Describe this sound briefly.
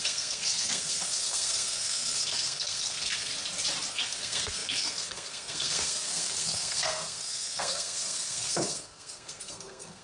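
Kitchen tap running into a sink.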